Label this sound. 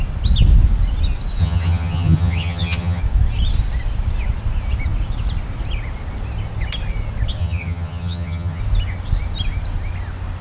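birds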